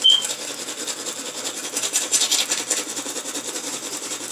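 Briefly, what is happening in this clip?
Manual toothbrush scrubbing teeth with toothpaste, a soft, quick back-and-forth brushing.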